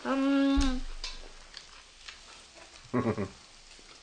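Food sizzling faintly on a charcoal grill. Over it comes a brief held hummed note lasting about half a second, cut off by a low thump, and a short voiced grunt about three seconds in.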